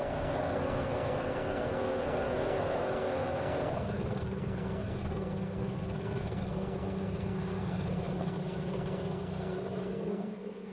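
Twin Mercury 2.5 Race Offshore outboards, two-stroke V6s, running at speed. The engine note steps down in pitch about four seconds in, holds steady, then fades away near the end.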